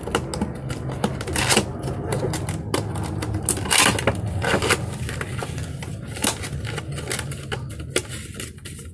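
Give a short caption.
Cardboard box and clear plastic packaging being handled and opened by hand: scattered crinkling, tearing and tapping clicks of card and plastic.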